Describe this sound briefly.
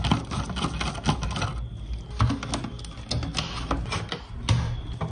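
Screwdriver working small screws out of a diecast model car's metal chassis, with irregular clicks, scrapes and the clatter of metal and plastic parts being handled and pulled apart.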